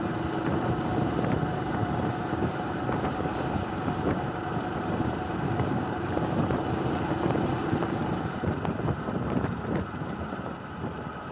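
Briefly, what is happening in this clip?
Motorcycle engine running at low speed while riding, with a steady hum that holds for stretches over a dense low rumble. A few brief sharp ticks cut through now and then.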